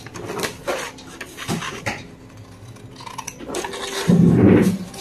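Large scissors snipping through sheets of paper, with the paper rustling as it is handled; a louder handling noise comes about four and a half seconds in.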